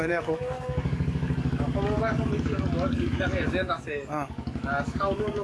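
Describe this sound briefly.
An engine, like a motorcycle's, running with an evenly pulsing low rumble under a man's speech.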